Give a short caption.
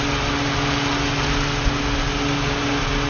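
Rooftop ventilation machinery running: a steady hum made of a few constant tones over a broad rush of noise.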